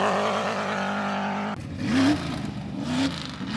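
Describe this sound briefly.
Off-road race buggy engines.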